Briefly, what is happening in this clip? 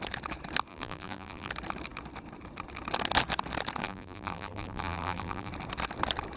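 Mountain bike rolling fast downhill on a packed-snow road: a steady rush of tyres on snow and air over the camera, with the bike rattling and crackling.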